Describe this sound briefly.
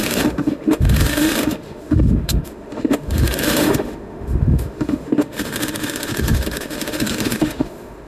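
Joyee industrial sewing machine stitching through thick towel fabric in short bursts, starting and stopping again and again as the fabric is guided.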